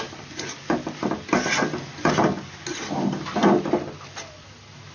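Metal spatula stirring and scraping shredded fried beef around a karai, in irregular strokes about one or two a second that die down near the end.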